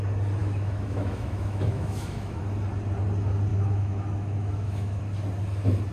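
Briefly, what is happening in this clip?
Thyssenkrupp traction elevator car travelling down, heard from inside the car: a steady low hum and rumble of the ride, with one brief knock late on.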